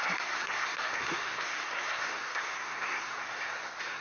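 An audience applauding, with a few louder, sharper single claps in the first second; the applause then dies away gradually.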